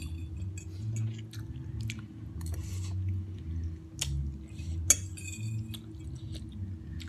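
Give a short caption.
Close-miked eating sounds: spicy instant noodles slurped and chewed.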